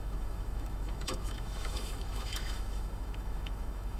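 Wire cutters snipping through the vehicle's green CAN-low wire: a single sharp snip about a second in, followed by a few faint clicks of handling the cut wire, over a steady low hum.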